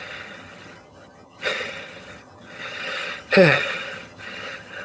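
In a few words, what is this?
human breathing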